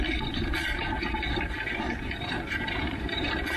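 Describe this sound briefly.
Wind rushing over an action camera's microphone as a mountain bike rolls along pavement, with tyre noise and the bike rattling and clicking over the bumps.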